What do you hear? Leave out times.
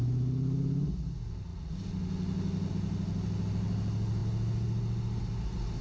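Porsche 986 Boxster with a swapped-in V8 engine, driven on the road: the engine note climbs and drops several times as it accelerates and shifts, holding steady in between. The engine is uncovered and far too loud.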